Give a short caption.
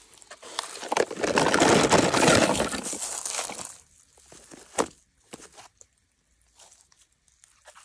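Handling noises from plastic toys and a container: a sharp knock.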